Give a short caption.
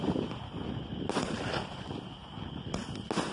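19-shot consumer firework cake firing a string of shots.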